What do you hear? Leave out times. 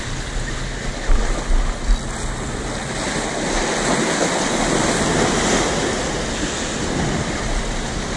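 Sea waves washing and splashing against the boulders of a rock jetty, with gusting wind buffeting the microphone.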